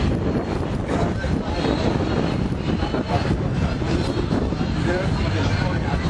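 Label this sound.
street traffic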